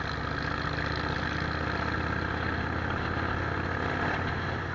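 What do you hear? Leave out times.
Cruiser motorcycle engine running steadily at road speed, heard from the rider's seat with wind rushing past the microphone.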